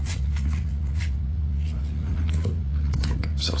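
Trading cards being handled and flipped from one hand's stack to the other: faint, scattered clicks and slides of card stock, over a steady low hum.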